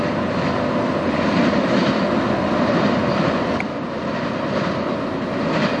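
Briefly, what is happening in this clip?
Freight train of autorack cars rolling along the track: steady wheel-on-rail noise.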